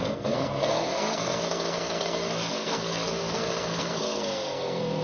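Subaru Impreza's flat-four engine revved: the pitch climbs over about a second, is held high and steady for about three seconds, then falls away, with a faint high whine riding on top of it.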